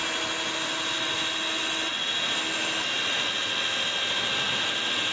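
CNC wood turning lathe (YN1530) spinning a wooden blank and turning it into a shaped furniture leg: a steady high-pitched machine whine over a constant hiss. A lower hum drops out about two seconds in.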